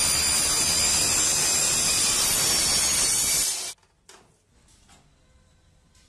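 Compound miter saw cutting through a rectangular aluminium tube: a loud, steady high-pitched screech for about four seconds that cuts off suddenly. A few light knocks follow.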